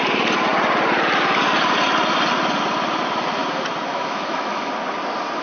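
A motor vehicle passing on the road: it swells about a second in, its pitch drops as it goes by, and then it fades off.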